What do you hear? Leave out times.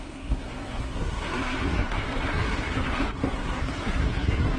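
Strong wind buffeting an action camera's microphone during a mountain bike ride, a steady heavy rumble.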